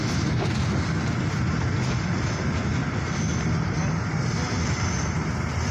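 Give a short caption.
Steady rumble of an InterCity passenger train's wheels running on the track, heard from inside the coach.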